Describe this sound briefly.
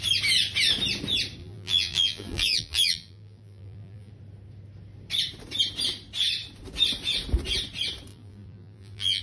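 Indian ringneck parakeets squawking in several bouts of harsh, rapidly pulsing calls.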